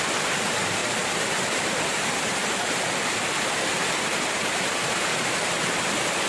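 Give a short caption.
Water cascading down a stepped rock waterfall: a loud, steady rush of falling and splashing water.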